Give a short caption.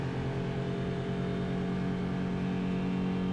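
Outboard motor running with the boat under way: a steady engine drone with a slight pulse.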